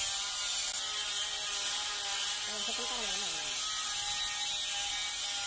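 A machine running steadily with a whirring, rattly mechanical hum that holds the same pitch throughout.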